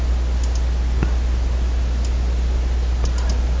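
A few faint, scattered computer mouse clicks over a steady low hum.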